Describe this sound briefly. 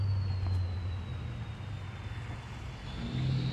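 A car engine running in the street.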